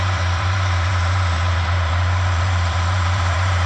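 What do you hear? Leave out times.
Farm tractor engine running steadily under a constant hiss.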